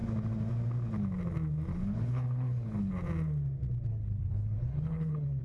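Škoda Felicia rally car's engine revved up and down three times while the car stands still, each rev rising and falling in pitch.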